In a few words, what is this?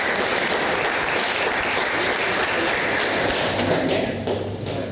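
applause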